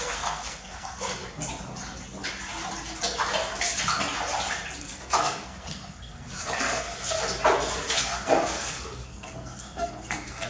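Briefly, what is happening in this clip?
Water splashing and sloshing in a plastic bucket as a baby monkey is washed by hand, in irregular surges.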